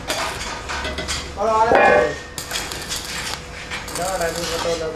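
Stick arc welding on steel: the electrode crackles and sputters irregularly as it welds a burner ring. A short pitched, voice-like call rises over it about two seconds in.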